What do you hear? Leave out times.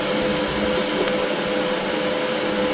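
TIG welding arc burning on a small steel bracket.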